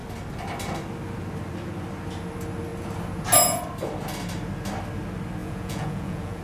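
Dover hydraulic elevator car travelling up, its pump motor humming steadily under a faint constant whine. A single bell-like ding rings about three and a half seconds in.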